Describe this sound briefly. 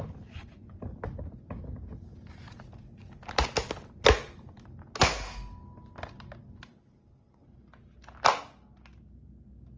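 Plastic clicks and clacks of a Nerf Rival blaster being handled and loaded with foam balls. There are several sharper snaps.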